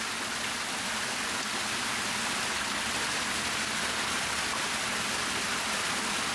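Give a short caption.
Fountain water splashing steadily: a ring of small arcing jets and water falling from an upper bowl into the basin.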